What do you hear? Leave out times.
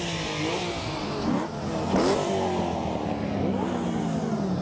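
Sports car engines revving and accelerating past one after another, the pitch climbing and dropping back with each gear change.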